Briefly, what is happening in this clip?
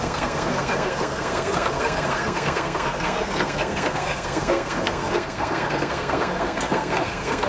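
Frick steam traction engine running as it drives slowly by, steam hissing steadily, with a dense clatter of short knocks through it.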